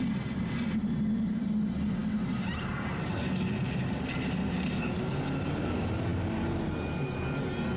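Steady low rumble of a moving vehicle heard from inside its cabin, its engine and tyres on a rain-soaked road, with an even hiss of heavy rain and splashing traffic over it.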